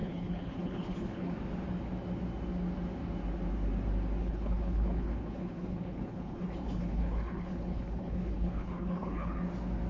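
Steady low hum and room noise from a computer setup, with two sharp mouse clicks, one about a second in and another about six and a half seconds in. Faint rising tones come in near the end.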